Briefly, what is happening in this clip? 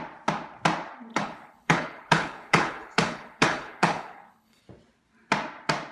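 Kitchen knife chopping down hard and repeatedly onto a plastic cutting board.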